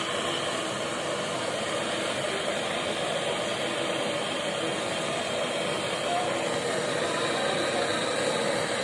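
Gas brazing torch flame hissing steadily while brazing a copper joint on a refrigerator compressor's discharge line.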